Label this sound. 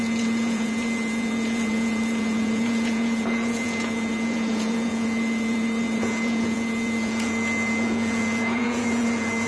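vacuum cleaner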